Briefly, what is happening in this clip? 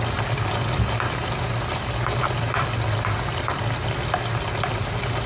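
Wooden spoon scraping smoked-fish flakes off a ceramic plate into a pot and stirring them into simmering sauce, with scattered clicks and knocks of the spoon against the plate and the metal pot.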